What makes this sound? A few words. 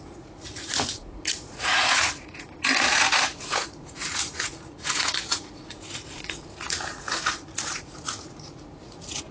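parchment paper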